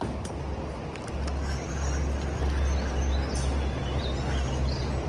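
Rushing water of river rapids as a steady hiss, with one sharp click about a quarter of a second in and a low rumble on the microphone from about one and a half seconds in.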